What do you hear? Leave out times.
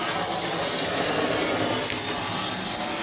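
Small electric motor (a KW Trams/Bec motor) of an HO-scale model tram running, with its wheels on the track: a steady whirring hum.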